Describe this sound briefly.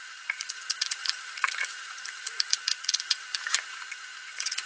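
Cleaning dirt and breakdown residue off a welding inverter's circuit board.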